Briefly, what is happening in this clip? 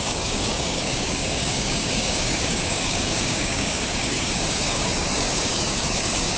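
Swollen, fast brown floodwater rushing through and below a barrage's gates: a steady, unbroken rush of water.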